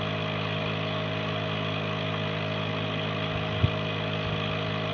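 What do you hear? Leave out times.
Aquarium air pump humming steadily as it drives the air stone.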